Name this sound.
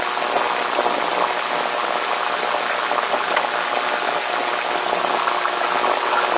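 nail polish bottle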